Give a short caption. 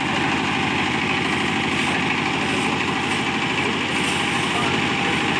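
Kubota diesel engine of a generator set running steadily at idle, a continuous even chugging.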